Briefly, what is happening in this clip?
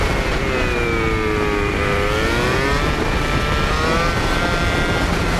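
Motorcycle engine running under way, its pitch falling and rising several times as the bike slows and speeds up through its gears, over a steady rush of wind noise.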